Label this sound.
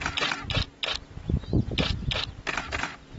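bird splashing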